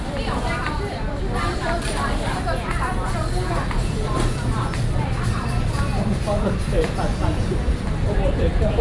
新埔市場, 板橋區, New Taipei City - Walking through the traditional market
Walking through the traditional market
Please turn up the volume a little. Binaural recordings, Sony PCM D100+ Soundman OKM II
Banqiao District, New Taipei City, Taiwan